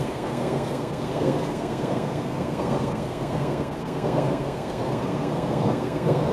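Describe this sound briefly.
Cabin running noise of a JR Central 383 series electric train travelling at speed.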